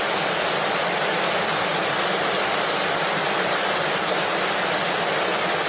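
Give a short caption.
Waterfall: water falling and rushing over rocks into a stream, a steady even rush that does not change.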